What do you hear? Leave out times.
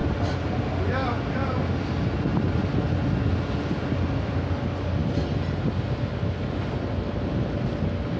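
Wind buffeting the microphone over the low rumble of a fishing vessel's engine at sea.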